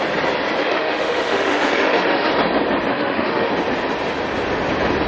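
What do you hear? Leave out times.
Freight cars of a long CSX train rolling past close by, a steady rumble with wheels clattering over the rail joints.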